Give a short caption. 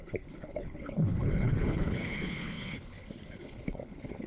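Scuba breathing through a regulator underwater.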